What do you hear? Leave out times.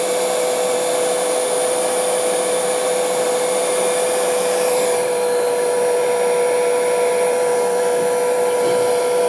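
Heat gun switched on and blowing steadily.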